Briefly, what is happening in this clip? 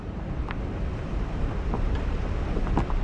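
Wind buffeting the microphone of a vehicle driving along beach sand, a low rumble under a hiss of noise with scattered clicks.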